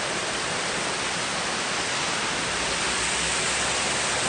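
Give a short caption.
Waterfall pouring down a rock face into a pool: a steady, loud rush of water.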